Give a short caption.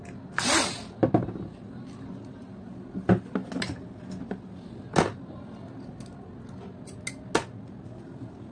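Clicks and taps of plastic parts as a disassembled Kenwood hand mixer's gear and switch assembly is handled.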